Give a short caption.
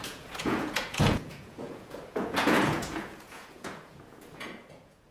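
Classroom door opened and swung shut.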